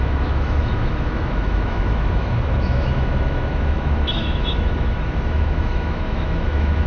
recorded with Hookie Audio Bluetooth binaural microphones, You hear construction work, street noise etc and sometimes the characteristic short horn blows from taxi drivers for getting attention of customers.